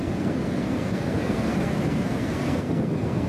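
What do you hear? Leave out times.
Ocean surf breaking and washing up a sandy beach, with wind rumbling on the microphone.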